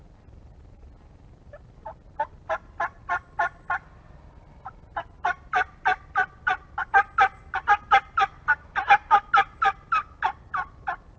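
Turkey yelping: a short run of about seven evenly spaced yelps, a brief pause, then a longer, louder run of about twenty yelps at three to four a second.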